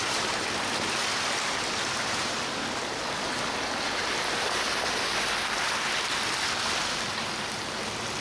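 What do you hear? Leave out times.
Steady rushing water and surf, like a boat's wake churning through the sea, with a faint low hum underneath.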